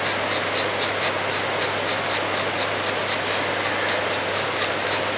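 Coloured pencil (Caran d'Ache Pablo, salmon) scratching lightly on hot-pressed watercolour paper in quick, short fur strokes, about five a second. The strokes are faint, with a low steady hum beneath them.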